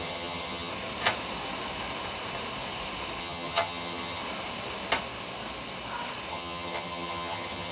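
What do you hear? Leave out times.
Hot-air rework gun blowing steadily as a hiss with a faint high whine, heating a backlight LED to desolder it. Five sharp clicks stand out over it.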